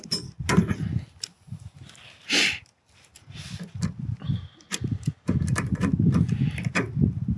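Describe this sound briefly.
Irregular metallic clicks and scrapes of pliers working a retaining ring out of the bearing cap of a PTO driveshaft universal joint, over a low rumble of handling noise.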